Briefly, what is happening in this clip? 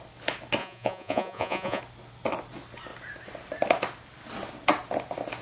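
Dog chewing a plastic water bottle, the plastic crackling in quick, irregular clicks.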